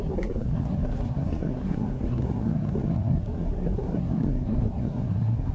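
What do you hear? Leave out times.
Airbus A330-200 jet engines at take-off power, heard inside the cabin during the take-off run: a loud, steady rush.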